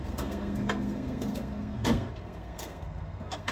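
Hand tools clanking and knocking as someone rummages through a tool chest: a few separate knocks, the loudest about two seconds in and a quick cluster near the end, over a steady low hum.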